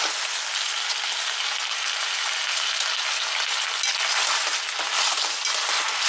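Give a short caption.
Sweet soy and sake simmering liquid sizzling and bubbling around chicken wings in a frying pan as it reduces to a glaze, with occasional sharp clicks of chopsticks against the pan as the wings are turned.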